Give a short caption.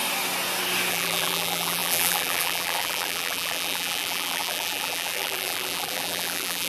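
12-amp Kenmore upright vacuum running steadily as it is pushed over carpet.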